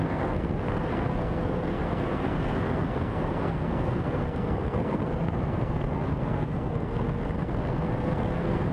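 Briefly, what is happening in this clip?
Motorcycle engine accelerating along the road, its pitch rising several times and dropping back as it shifts up, over steady wind and road noise.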